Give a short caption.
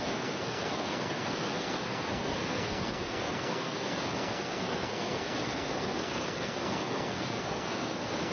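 Steady rush of a fast-flowing stream running over rocks.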